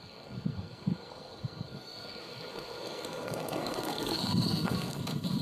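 Ansmann Mad Rat RC buggy's brushless electric motor whining under throttle as it comes closer over loose gravel, growing louder to a peak about four and a half seconds in, with tyre noise on the gravel and a few sharp clicks near the end.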